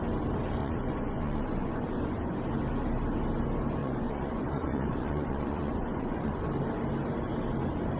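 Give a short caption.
Steady low mechanical hum and rumble with a faint constant tone, unchanging throughout.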